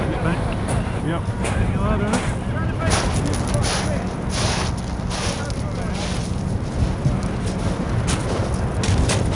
Refugees picked-up by the Dungeness Lifeboat come ashore, WXGH+QR Romney Marsh, UK - Refugees picked-up by the Dungeness Lifeboat come ashore
Increasing numbers of refugees are being trafficked across the Chanel from France during 2021. Their boats are often inadequate and dangerous and they are picked-up at sea by UK lifeboats. This is recording of the end of one such rescue. At around 1min40 the life boat engine is heard speeding towards the shore to rocket out of the water onto the shingle bank with an intense hiss of stones. It is brief and spectacular. From there it is hauled up by machines. The refugees, including several children, are met by police and immigration officials and walk up the beach to the lifeboat station. A pregnant woman is carried on a stretcher.